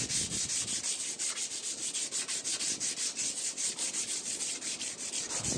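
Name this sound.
sandpaper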